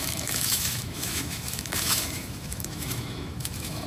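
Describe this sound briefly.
A pokeweed being pulled up by hand from garden soil: faint tearing of roots and rustling of dry leaf litter, with a few sharp snaps scattered through.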